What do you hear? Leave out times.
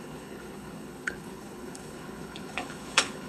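Milk being poured from a can into a saucepan of boiling potatoes.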